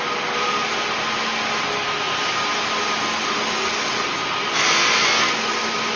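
Large-format flex banner inkjet printer running as it prints: a steady mechanical whir of its motors and fans, with the print-head carriage moving back and forth. A brief, louder hiss comes about four and a half seconds in.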